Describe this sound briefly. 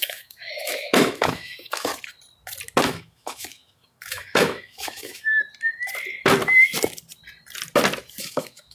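A clear plastic bottle being flipped and landing on the floor again and again.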